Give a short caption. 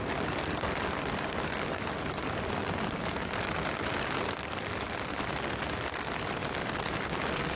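Steady hissing patter of rain, with a faint steady hum underneath.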